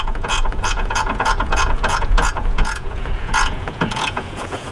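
Ratchet wrench tightening a headlight mounting bolt: a rapid run of sharp clicks from the pawl, thinning out near the end.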